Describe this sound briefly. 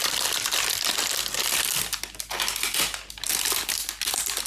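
Milk-carton packaging being handled.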